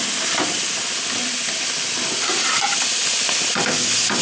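Ham steaks sizzling on a hot infrared gas grill running wide open, a steady hiss, with a few short clicks and scrapes of a metal spatula on the grate as the steaks are pushed into place.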